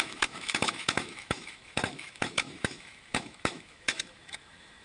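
Volley of 12-gauge shotgun fire from several hunters shooting at a passing flock of geese: about fifteen sharp, loud shots, some nearly overlapping, that come thick at first and thin out over about four and a half seconds.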